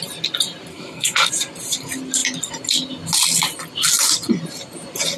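Crunchy bites and chewing of a crisp raw green pear slice coated in chili sambal, heard close to the mouth as irregular sharp crackles, thickest after about three seconds in.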